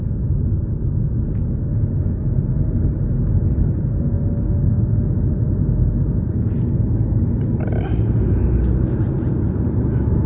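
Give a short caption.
Steady low background rumble.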